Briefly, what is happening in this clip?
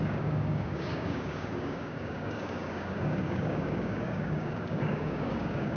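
Heavy underground mine scaling machine's engine running steadily as it works its scraper boom.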